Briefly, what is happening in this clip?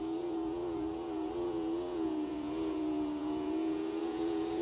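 Pulling garden tractor's small engine running at high, steady revs while dragging a weight-transfer sled.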